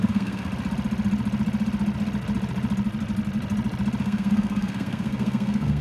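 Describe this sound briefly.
Small Honda four-stroke outboard motor running steadily at an even speed.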